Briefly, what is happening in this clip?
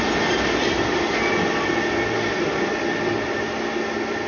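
AMADA HA-400 automatic band saw running: a steady mechanical hum with a faint whine, fading gradually.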